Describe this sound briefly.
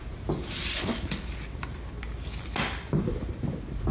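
Playing cards being handled and laid down on a countertop.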